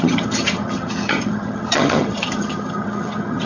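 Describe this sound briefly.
A few sharp knocks and clicks as a deer hind leg is shifted and worked with a boning knife on a cutting table, over a steady low hum.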